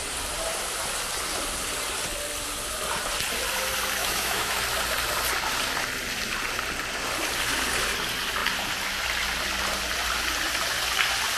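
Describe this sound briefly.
Indoor mall fountain running.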